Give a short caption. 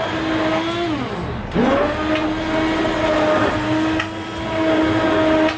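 Russell Hobbs hand-held stick blender puréeing soup in a steel pot.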